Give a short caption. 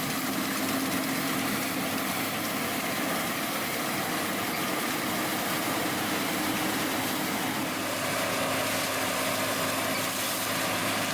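New Holland CX6090 combine harvester running as it cuts rapeseed: a steady engine drone and machinery hum under a broad hiss.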